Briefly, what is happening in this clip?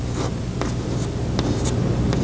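Chalk writing on a blackboard: a string of short scratchy strokes and light taps, over a steady low hum.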